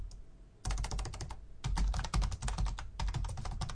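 Typing on a computer keyboard: quick runs of keystrokes with a short pause about half a second in.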